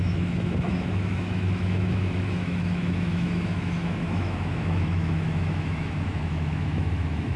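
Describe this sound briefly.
Large diesel engine of a Hitachi EH1100 rigid mining haul truck running with a steady low drone.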